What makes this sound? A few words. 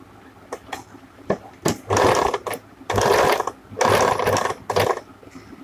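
sewing machine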